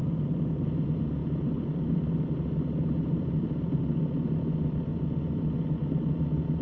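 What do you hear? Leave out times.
Motorcycle engine running steadily at a constant cruising speed, mixed with wind and road noise, inside a road tunnel.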